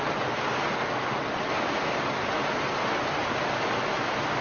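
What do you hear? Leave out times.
Steady rain falling, a dense, even hiss with no separate drops standing out.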